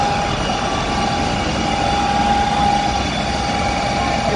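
Fire engine running steadily with its pump feeding the charged hoses: a low rumble with a constant high whine over it.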